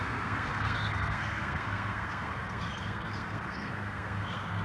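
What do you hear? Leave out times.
Outdoor ambience: small birds chirping faintly and irregularly over a steady low hum and hiss.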